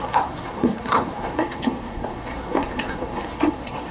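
Two people biting into and chewing squares of crisp dark chocolate studded with freeze-dried raspberries: a handful of sharp snaps and crunches, the clearest at the start and just after one second, then softer chewing clicks.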